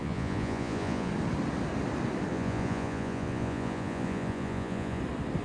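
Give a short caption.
Ocean surf breaking over a shallow reef in a rough sea: a continuous wash of churning white water.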